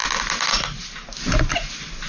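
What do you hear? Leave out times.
Plastic and cardboard packaging of a spiral potato cutter being handled as its parts are taken out.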